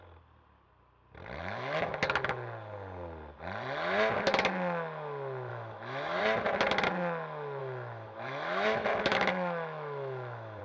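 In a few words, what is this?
car exhaust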